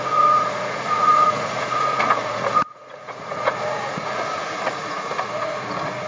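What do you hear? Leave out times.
Liebherr R 906 crawler excavator working soil: the diesel engine runs steadily with a high hydraulic whine, and a few knocks sound as the bucket works.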